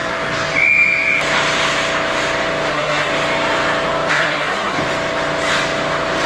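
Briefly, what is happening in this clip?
Hockey skates scraping and stopping on rink ice.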